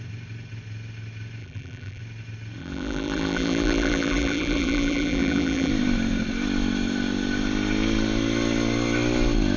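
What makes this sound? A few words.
motorcycle engine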